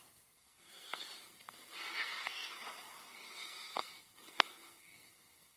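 A person breathing softly through the nose close to the microphone, with a few light clicks; one sharp click about four and a half seconds in is the loudest sound.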